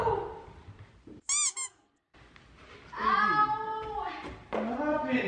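A woman moaning and whimpering without words, as if hurt from a fall down the stairs, though the fall is faked. A brief run of high-pitched squeaks comes about one and a half seconds in.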